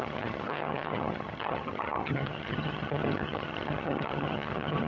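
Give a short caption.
A run of irregular sharp bangs and knocks, some in quick clusters, over the hiss of an old film soundtrack.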